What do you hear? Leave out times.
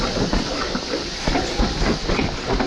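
Mountain bike clattering down a rocky trail: irregular knocks and rattles as it rides over rocks.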